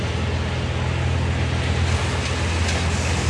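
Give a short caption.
Heavy diesel engine of crane machinery running.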